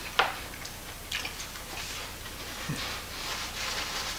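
A sharp click about half a second in and a few lighter ticks, then a soft papery rustle of a paper napkin being wiped across the mouth.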